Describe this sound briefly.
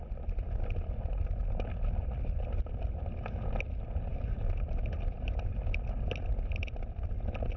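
Cyclocross bike ridden fast over rough, muddy grass: wind and ground rumble on a handlebar-mounted camera, with frequent sharp rattling clicks from the bike jolting over bumps.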